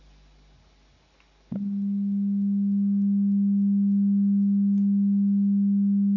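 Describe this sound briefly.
Sine-wave test tone played through a 12-inch subwoofer cabinet driven by an IRS2092S class D amplifier board.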